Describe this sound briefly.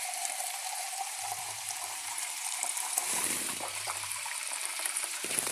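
Water running into a plastic cup, its pitch rising slowly as the cup fills.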